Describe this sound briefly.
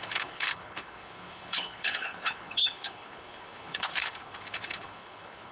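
Irregular metallic clinks and clatters of hand tools and parts being handled, several with a short ring.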